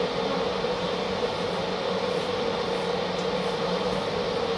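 Steady mechanical hum with an even hiss underneath, holding one low pitch throughout, in a small room.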